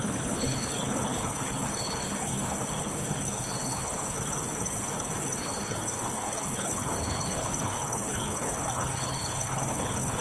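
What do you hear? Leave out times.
Crickets and other insects calling.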